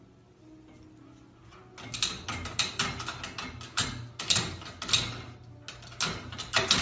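Plastic latch handle of a metal baby gate rattling and clacking as a golden retriever puppy mouths and pulls at it. There is a quick, irregular run of clicks and knocks, starting about two seconds in.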